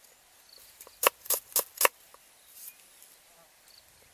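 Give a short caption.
Light ticks and scattered sharp clicks and taps of a knife and hands working garlic and shallots on a wooden chopping block.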